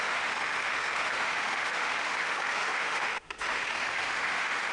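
Applause: many hands clapping at a steady level, with a brief break about three seconds in.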